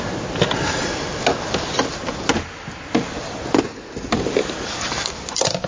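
Plastic retaining clips of a Jeep Grand Cherokee's interior door panel cracking loose one after another as the panel is pried off the door: a run of sharp cracks, roughly one a second.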